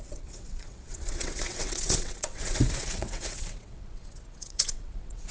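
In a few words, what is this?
plastic bag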